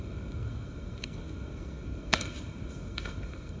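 A few faint clicks and light taps from cordless drills being handled, with one sharper knock just before two and a half seconds in.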